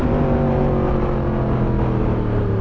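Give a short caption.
Motorcycle engine heard from the bike while riding, revs climbing and falling again and again through a run of bends, with a few sudden breaks in pitch.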